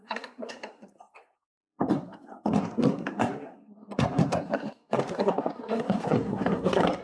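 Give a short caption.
Cardboard box and plastic packaging of a toy blaster being handled and pulled open.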